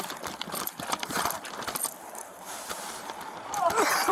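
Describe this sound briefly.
Dense rustling and clicking from a body-worn camera rubbing against a dog's fur, with metallic jingling.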